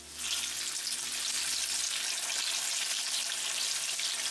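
Flour-dredged tilapia fillet frying in hot oil: the sizzle swells as the fish goes in, then crackles steadily.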